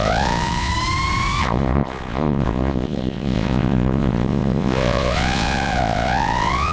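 FPV racing quadcopter's brushless motors whining, rising in pitch as the throttle is punched, cutting out suddenly about one and a half seconds in, then climbing again from about four and a half seconds in and cutting just before the end. Low wind rumble on the onboard camera fills the gap between.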